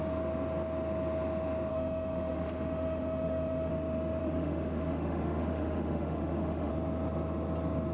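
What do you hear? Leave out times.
Soundproofed Denyo DCD-270SS engine welder-generator running steadily while a stick-welding arc crackles and sizzles against steel plate.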